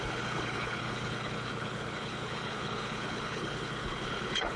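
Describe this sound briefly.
A fishing boat's engine running steadily.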